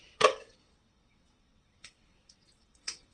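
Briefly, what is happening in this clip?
Wooden spoon tapping and scraping against a stainless steel saucepan and ceramic dishes as thick stew is spooned out: scattered light clicks and soft wet dollops.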